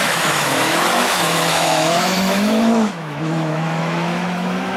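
Historic rally car's engine accelerating hard, its pitch climbing, then dropping abruptly at a gear change about three seconds in before climbing again.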